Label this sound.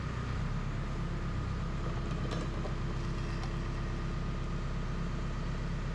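impact wrench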